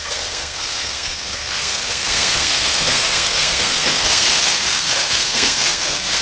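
Dry hay rustling as it is pulled off a bale by hand and spread over a straw-bedded floor, getting louder about two and a half seconds in.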